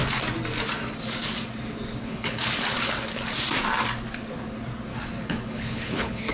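Aluminium foil crinkling and rustling in short bursts as gloved hands fold and seal it tightly around a smoked pork butt, over a faint steady low hum.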